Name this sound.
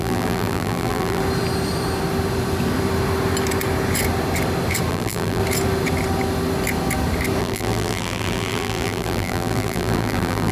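metal clinks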